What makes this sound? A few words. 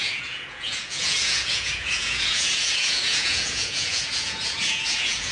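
budgerigar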